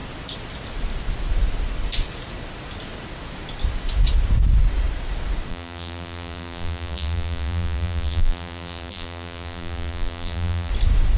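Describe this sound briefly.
Scattered sharp clicks from a computer mouse and keyboard, irregular and a few at a time, with patches of low muffled rumble now and then.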